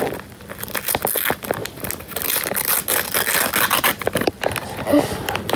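Foil wrapper of a LEGO trading-card pack being torn open by hand, in a series of short crackling rips and crinkles with brief pauses between them.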